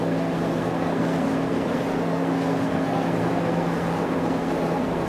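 Steady background hum of a large exhibition hall, with a low droning tone held throughout and no distinct event.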